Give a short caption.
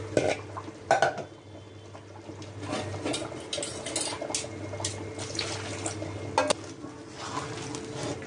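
A steel bowl and utensil clinking and scraping against the rim and sides of a large metal cooking pot, in scattered knocks, as ground coconut-cashew paste is added to the simmering kurma and stirred in. A steady low hum runs underneath.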